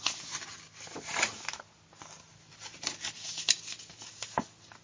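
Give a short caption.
Paper and card pages of a thick handmade junk journal being turned and their flaps and tucked cards lifted, making irregular rustles, flicks and soft slaps of paper. A faint steady low hum runs underneath.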